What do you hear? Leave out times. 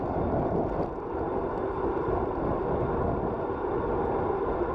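Steady rolling rumble and wind noise from a road bike in motion, picked up by a camera fixed to its handlebars.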